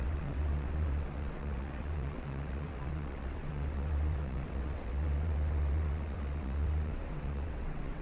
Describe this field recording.
The very noisy Tours station atmosphere. The diesel engines flood the huge station with a heavy drone sound. After a walk in the station, I buy a ticket in the office, and I go out near the fountain.